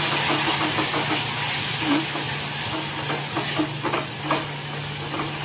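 Tomato-chilli sauce sizzling in an aluminium kadhai on a low gas flame while a silicone spatula stirs it, with a steady hiss and scattered soft scrapes and taps against the pan.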